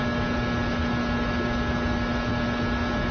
Fluorescent lightbulb hum buzz (Extended)
The hum buzz of an old fluorescent lightbulb in an office workspace. Could be used in something that has to do with level 0 of the backrooms.